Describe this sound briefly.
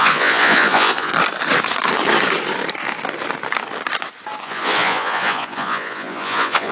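Ice skate blades scraping and carving across outdoor pond ice close to the microphone, with scattered clicks and taps.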